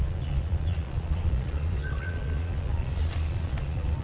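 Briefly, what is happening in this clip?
Insects droning steadily at a high pitch over a low rumble.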